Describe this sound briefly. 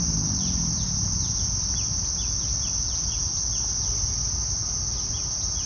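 Cicadas droning steadily in the park trees, with a few short bird chirps.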